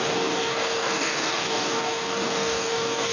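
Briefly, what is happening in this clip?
Household vacuum cleaner running with a steady motor whine, its nozzle being run over a cat's fur.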